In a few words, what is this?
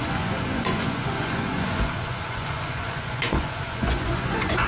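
stir-frying food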